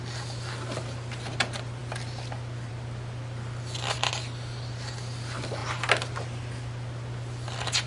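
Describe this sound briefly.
Pages of a photobook being turned and handled.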